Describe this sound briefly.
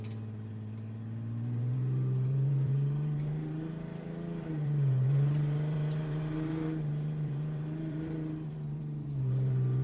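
Sports car engine running close by at low revs, its pitch rising and dipping several times.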